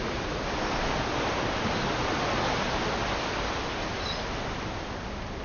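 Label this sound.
waves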